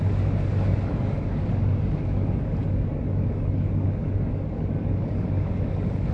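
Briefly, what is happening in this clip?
Wind buffeting the microphone over the wash of water.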